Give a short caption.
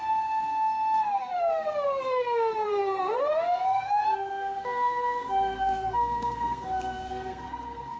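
Emergency vehicle sirens.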